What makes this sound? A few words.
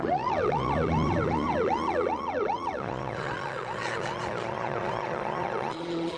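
siren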